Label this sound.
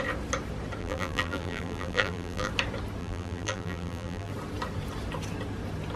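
timing chain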